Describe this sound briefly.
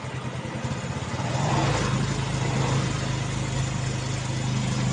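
Motorcycle engine running steadily at road speed, with wind and road noise.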